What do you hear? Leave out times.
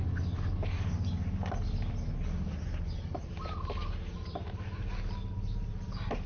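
Gloved hands stirring and scrunching a dry potting mix of soil, cow manure and tamarind shell in a large plastic tub: irregular rustling and crackling with scattered sharp clicks, over a steady low hum.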